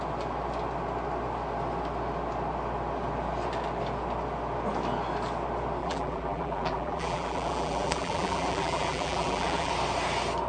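Airbrush hissing as it sprays paint onto a fishing lure: a few short puffs, then one steadier spray of about three seconds in the second half, over a steady background hum.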